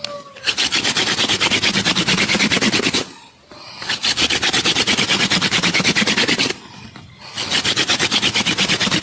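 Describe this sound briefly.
Hand-drill friction fire: a wooden spindle spun back and forth between the palms grinds into a wooden plank with fast, even scraping strokes. It comes in four runs, with a short pause between runs as the hands go back to the top of the spindle.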